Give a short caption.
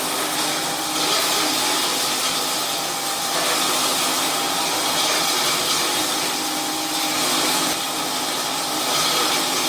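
Electric pharmaceutical waste grinder running and chopping waste fed into its hopper: a loud, dense, steady grinding noise with a steady hum of tones.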